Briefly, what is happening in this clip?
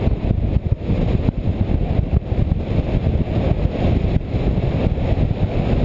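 Steady rush of wind and propeller noise from a radio-controlled FPV airplane in flight, picked up by its onboard camera's microphone.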